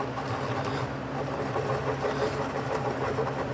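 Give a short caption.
A steady low machine hum with several fixed tones, over which comes the faint scraping of a screwdriver stirring two-part epoxy on cardboard.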